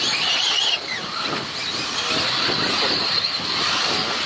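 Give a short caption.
Radio-controlled 4WD off-road cars racing: a steady high whine of their motors, rising and falling in pitch as they accelerate and brake, over a hiss of tyres on the track.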